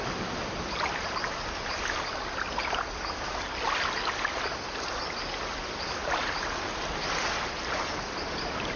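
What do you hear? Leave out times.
Small waves of gentle surf washing up over a fine pebble beach: a steady hiss of water over the stones.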